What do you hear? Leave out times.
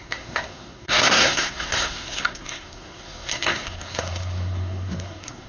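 Handling sounds on a rubber workbench mat: scattered light clicks and knocks of a plastic battery-pack case and a clamp multimeter with test-probe leads being set down and moved.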